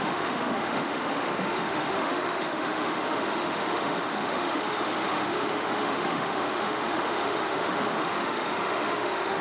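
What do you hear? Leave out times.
Railway track tamping machine working on ballasted track: a loud, steady mechanical din.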